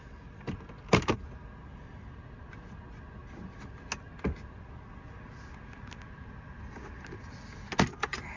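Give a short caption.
Sharp plastic clicks and knocks of overhead-console trim panels being pried off their retaining clips and handled in a truck cab.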